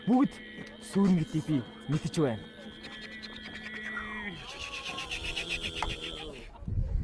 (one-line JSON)
{"title": "Hamlet-Rap at Zaisan, Ulaanbaatar, Mongolei - Hamlet", "date": "2013-09-08 16:29:00", "description": "Some Students rapping the famous Hamlet-monologue during the performance 'I am Hamlet'", "latitude": "47.88", "longitude": "106.92", "altitude": "1356", "timezone": "Asia/Ulaanbaatar"}